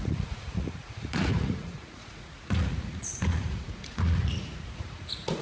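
Basketball bouncing on a hardwood gym floor: separate hard bounces about a second apart, each with a short echo in the hall, and a few brief high squeaks in between.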